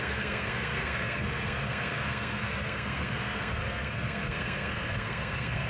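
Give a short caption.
Jet engines of a Boeing 737 taxiing in at low power: a steady whine and rush with a low rumble underneath.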